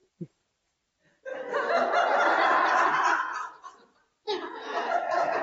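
Congregation laughing in two waves, the first starting about one and a half seconds in and lasting some two seconds, the second rising near the end.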